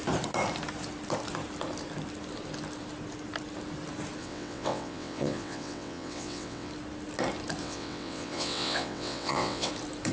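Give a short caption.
A spoon stirring oats and yogurt in a glass jar, with sharp clinks of the spoon against the glass at irregular moments. A faint steady hum runs underneath.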